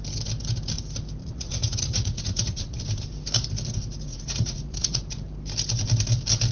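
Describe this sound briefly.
Crumpled aluminium foil crackling and rustling as it is drawn on and handled, a run of small clicks and crinkles that come and go in bouts.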